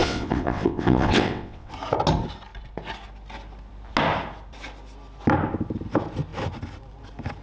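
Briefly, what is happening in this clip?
Knocks and scrapes of wooden boards being handled.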